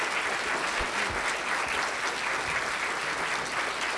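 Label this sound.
applause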